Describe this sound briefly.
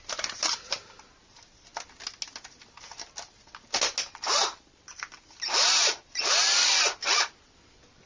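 Cordless drill-driver run in several short bursts, its motor pitch rising and falling with the trigger, after a few light clicks. It is drilling out the thin sleeve bushing of a rattling computer fan after the bushing has been peened tight.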